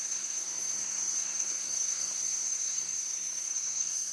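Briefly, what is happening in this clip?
Align T-Rex 450 Pro electric RC helicopter's motor and rotor whine, faint while it flies at a distance. It grows louder as it comes in close.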